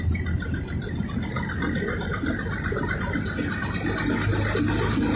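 Excursion boat's engine running with a steady low hum under the rush of water and wind, growing a little louder near the end.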